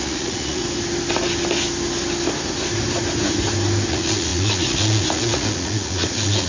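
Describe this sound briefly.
Hand sanding of body filler on a bus's side skirt panel: a sanding pad rubbing over the panel in repeated strokes.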